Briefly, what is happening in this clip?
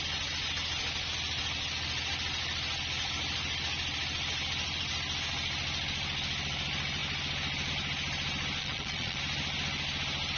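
Sawmill band saw running steadily as its blade rips lengthwise through a long dry, rotten log, a low motor hum under a continuous sawing hiss.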